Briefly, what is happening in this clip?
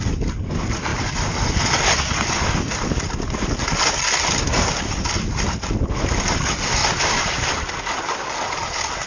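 Wind rushing over the camera microphone mixed with skis scraping on firm snow through a run of quick turns. The noise dips briefly several times between turns.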